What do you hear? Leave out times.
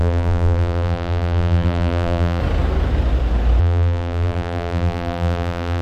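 City street traffic.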